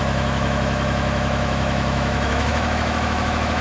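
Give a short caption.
Massey Ferguson 30B tractor loader's engine idling steadily and smoothly.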